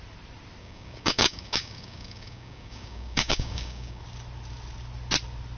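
MPETAPT 15-watt electric bug zapper's high-voltage grid snapping as insects hit it: six sharp cracks. There are three a little over a second in, two more close together about three and a half seconds in, and a single one near the end.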